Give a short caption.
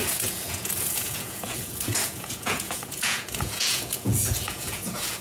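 A knife sawing through the crisp, toasted crust of a grilled cheese sandwich, giving irregular crunches and crackles.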